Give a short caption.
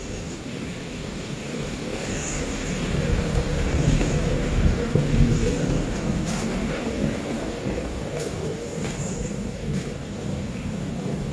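Outdoor ambience.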